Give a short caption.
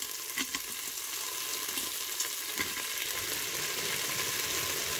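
Frozen green beans sizzling in hot bacon grease and butter in a pot: a steady frying hiss.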